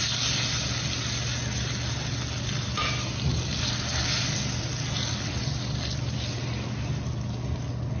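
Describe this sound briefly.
Hot tempering oil with popped mustard seeds, dals and dried red chillies sizzling as it hits the sorrel paste in a frying pan, the sizzle slowly dying down as it is stirred in with a spatula.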